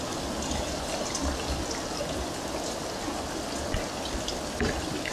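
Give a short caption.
Steady rain falling.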